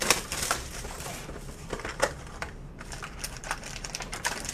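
Hands opening a trading-card hobby box and handling its packs: a string of short crinkles, rustles and light taps of cardboard and pack wrapper.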